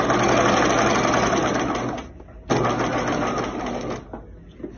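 Bernina 1008 sewing machine running as it straight-stitches through the layers of a cloth mask. It runs steadily for about two seconds, pauses for half a second, runs again for about a second and a half, then stops, with a few faint clicks near the end.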